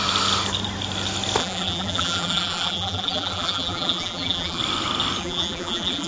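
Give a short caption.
Outdoor insect chorus: a steady, pulsing high trill.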